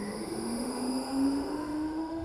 Sound effects > Vehicles
Tram driving near station at low speed in Tampere. Recorded with iphone in fall, humid weather.
city, Tampere, traffic, tram, field-recording